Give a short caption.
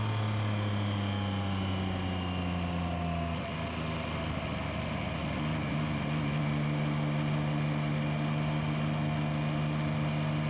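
Yamaha Tracer 9 GT's three-cylinder engine running at a steady cruise over a constant rush of road and wind noise.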